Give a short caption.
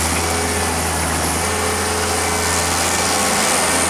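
Hyundai R290LC-3 hydraulic excavator's diesel engine running under load, its pitch rising and falling as the boom and bucket work.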